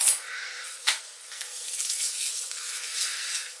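Rustling of an artificial Christmas tree's plastic branches as baubles are hung on it, with one sharp click about a second in.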